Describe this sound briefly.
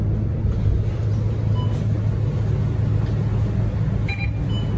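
Cabin sound of a Scania K230UB single-deck bus on the move: the diesel engine running with a steady low hum under road noise.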